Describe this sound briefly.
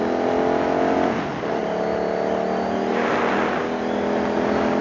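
Motorcycle engine accelerating through the gears, heard from the bike.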